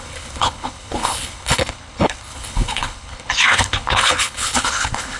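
Glossy pages of a photobook being handled and turned by hand: soft paper rustles and small clicks, with a louder run of rustling about two-thirds of the way through.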